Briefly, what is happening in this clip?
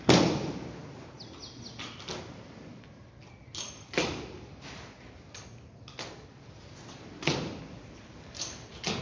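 A series of about a dozen irregular, sharp knocks and thuds, each dying away quickly.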